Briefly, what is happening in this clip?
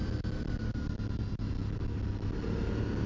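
Honda RC51's 1000 cc V-twin engine running steadily at road speed, its pitch rising and falling gently through the curves, with wind rushing over the microphone.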